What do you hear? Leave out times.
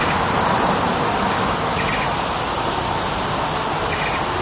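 Insects chirping outdoors: a steady, high-pitched pulsing chorus.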